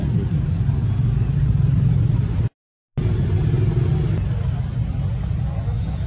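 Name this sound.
background noise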